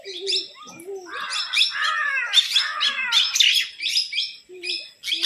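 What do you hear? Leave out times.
Flock of plum-headed parakeets chirping and squawking as they squabble over food, in dense bursts with short lulls between. A few low, repeated notes come in now and then.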